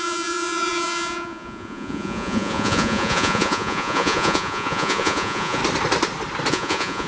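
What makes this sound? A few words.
train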